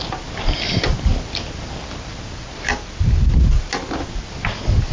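Screwdriver working the anchor of a bull ring truck tie-down in a pickup's bed rail: scattered sharp metal clicks and ticks as the tool turns. Low rumbles come about three seconds in and again near the end.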